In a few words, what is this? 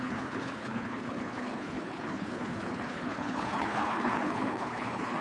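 traffic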